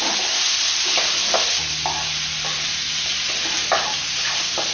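Chopped onions with crushed ginger and garlic sizzling in hot oil in a wok. A wooden spatula scrapes and taps against the pan as they are stirred. A low steady hum joins about two seconds in.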